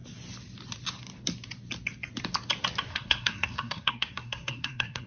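A blue and gold macaw clambering about in a mesh laundry basket of clothes, making a run of light clicks and taps that quickens about two seconds in.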